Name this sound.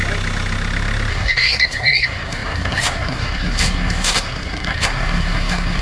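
excavator engine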